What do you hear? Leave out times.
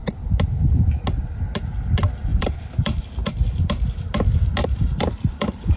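Hammer blows on a wooden fence post, driving staples to fasten the wire.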